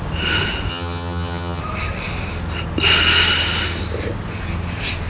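Near quiet: a low steady hum with a few short, faint breath-like puffs close to the microphone, the clearest about three seconds in.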